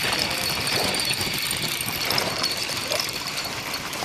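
Spinning reel being cranked steadily, reeling in a hooked fish.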